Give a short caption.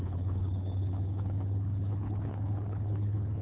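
Motorcycle engine and exhaust heard from the rider's seat while riding along a road.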